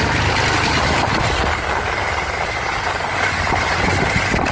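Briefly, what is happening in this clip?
A vehicle engine running steadily, its low hum shifting in pitch a few times, under a constant high drone.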